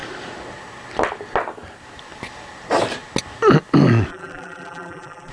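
Handling noises from a steel bolt and dial caliper: two light clicks about a second in. Around three to four seconds in comes a short cluster of louder noises that includes a brief non-speech vocal sound from the person, like a cough or sniff.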